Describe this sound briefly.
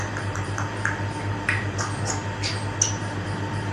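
African grey parrot making a string of short clicks and chirps.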